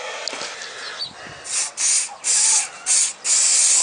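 Aerosol spray-paint can hissing in about five short bursts, starting about one and a half seconds in, the last burst longest, as paint is sprayed in spots onto a wooden box.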